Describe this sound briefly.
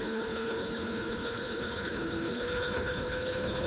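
Tuttio Soleil01 electric dirt bike's motor whining as it rides along, the whine rising slowly in pitch as it gathers speed, over a low wind rumble.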